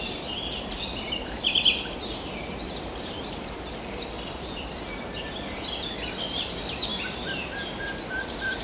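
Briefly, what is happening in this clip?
Common nightingale singing.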